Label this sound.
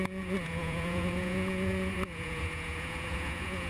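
motorcycle engine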